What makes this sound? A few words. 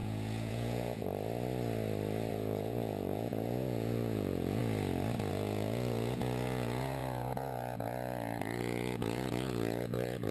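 dirt bike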